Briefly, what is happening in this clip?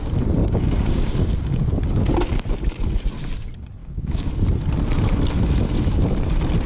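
Wind buffeting the microphone of a camera on a mountain bike descending a dirt trail at speed, over a steady rumble from the tyres on the ground.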